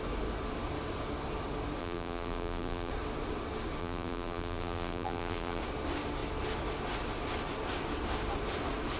Kastrycnetskaya, Minsk, Belarus - Printing house
7 August